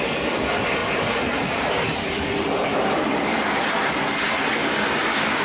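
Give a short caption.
Dog grooming blow dryer running steadily, a loud rush of air as it is worked through a small dog's damp coat, the level wavering a little as the airflow moves.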